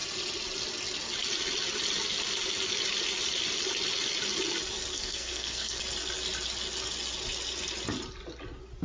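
A tap running into a bathroom sink, a steady rush of water that grows louder and brighter about one and a half seconds in and is shut off suddenly near the end. A few faint knocks follow.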